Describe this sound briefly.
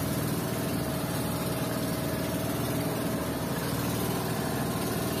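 Bangka (outrigger boat) engine running steadily under way, heard from on board: a loud, even drone with a strong steady whine.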